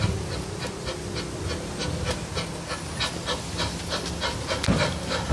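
Corris Railway No. 10, a narrow-gauge steam locomotive, working hard up a gradient: faint rhythmic exhaust beats, about four a second. A single sharp click about four and a half seconds in is the loudest moment.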